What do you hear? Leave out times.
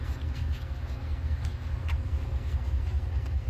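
Low rumble of an approaching freight train's diesel locomotives, still far off, growing slowly louder, with a faint steady hum and a few faint clicks.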